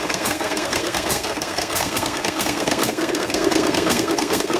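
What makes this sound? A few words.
stationary engine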